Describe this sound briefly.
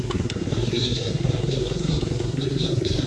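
Off-road vehicle engine running steadily at low revs, with voices talking over it.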